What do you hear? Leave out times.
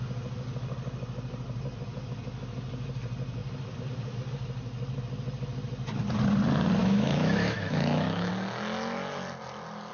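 LS-swapped 6.0 V8 in a 1988 Monte Carlo idling steadily.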